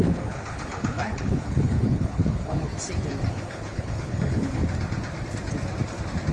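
Wind buffeting the microphone in uneven gusts of low rumble, with people talking indistinctly in the background.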